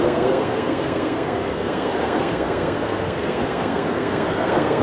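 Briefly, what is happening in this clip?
Rough sea surf breaking and washing over shoreline rocks.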